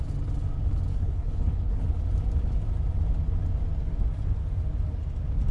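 A 1984 Daihatsu Hijet 1000's three-cylinder engine running steadily while the van drives along, heard from inside the cab with a heavy low rumble.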